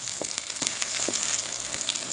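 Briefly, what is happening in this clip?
Chopped garlic sizzling in hot oil in a nonstick wok, stirred with a wooden spatula that clicks and scrapes against the pan now and then.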